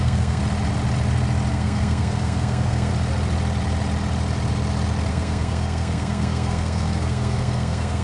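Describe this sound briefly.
Engine of a wooden abra water taxi running steadily, heard from on board as a deep, even hum.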